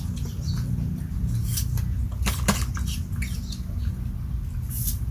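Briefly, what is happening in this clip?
Macaques eating: scattered small clicks and smacks of chewing and handling food, irregular throughout.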